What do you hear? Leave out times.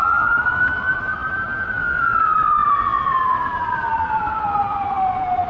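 A siren wailing.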